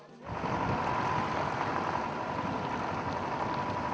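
Truck on the move: steady engine and road noise with a thin steady whine through it, starting abruptly about half a second in.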